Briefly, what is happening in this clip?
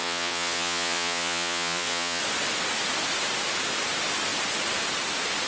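Nunobiki Falls and the water spilling over the stone dam beneath it: a loud, steady rush of falling water with no change.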